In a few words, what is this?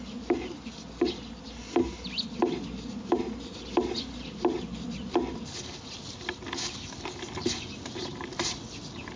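knife chopping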